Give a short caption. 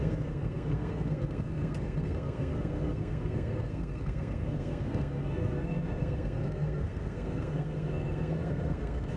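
Airbus A320 jet engines at takeoff thrust, heard inside the passenger cabin: a steady loud roar with a high fan whine over it and the rumble of the wheels on the takeoff roll.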